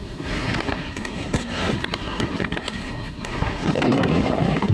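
Rustling and scattered light clicks of hands handling gear: a plastic bottle and a plastic tackle box, with the rustling getting louder about four seconds in.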